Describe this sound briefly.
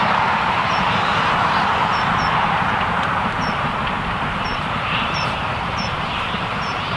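Steam locomotive hauling a passenger train at speed.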